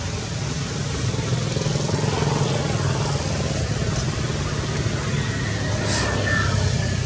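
Engine noise of a motor vehicle over a steady low outdoor rumble, getting louder about a second in, with a short sharp click about five and a half seconds in.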